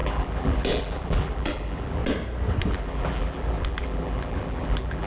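Scattered short clicks and light knocks, about eight in all and unevenly spaced, over a steady low hum of room noise.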